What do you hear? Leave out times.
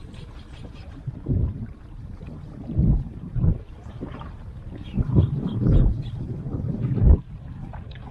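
Wind buffeting the microphone in irregular low rumbling gusts, about eight of them, over a steady background hiss.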